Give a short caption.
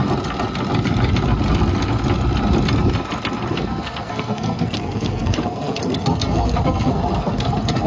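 Electric anchor windlass running, paying out anchor chain: a continuous rattle of chain links over the gypsy with a steady motor whine underneath.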